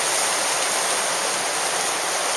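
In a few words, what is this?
river rapids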